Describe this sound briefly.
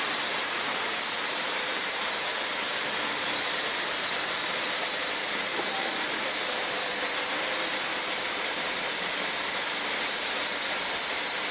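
Billet continuous casting machine running: a steady, loud, even hiss with a high whine riding on top.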